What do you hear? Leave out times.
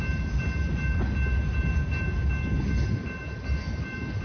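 Freight cars rolling past at track side.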